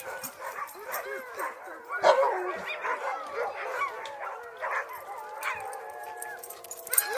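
Tamaskan dogs whining and yipping during play, a near-continuous run of high, wavering calls that rise and fall in pitch. The loudest call comes about two seconds in.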